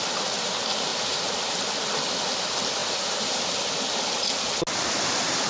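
Shallow stream rushing over stones, a steady even rush of water. A brief sharp click sounds about four and a half seconds in.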